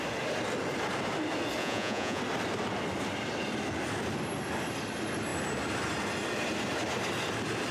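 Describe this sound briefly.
Double-stack intermodal container cars rolling past close by: a steady, loud din of steel wheels running on the rails.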